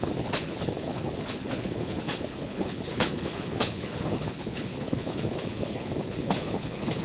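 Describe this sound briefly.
Vintage passenger train hauled by a Ty42 steam locomotive, heard from the side of a moving coach: a steady rolling rumble of wheels on the track, with irregular sharp clicks and clatter from the rail joints.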